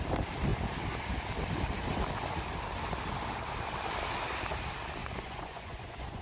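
Wind buffeting the microphone, with the steady wash of surf behind it.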